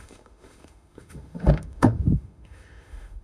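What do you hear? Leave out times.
Footsteps and handling noise from walking around to the front of the vehicle.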